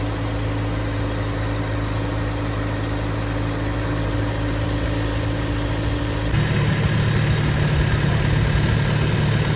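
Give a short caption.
An engine running steadily at constant speed, with a steady low hum.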